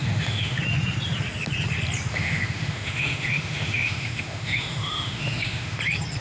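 Birds chirping with many short, high calls and a couple of whistled up-and-down notes, over a steady low outdoor rumble, with a sharp click about one and a half seconds in.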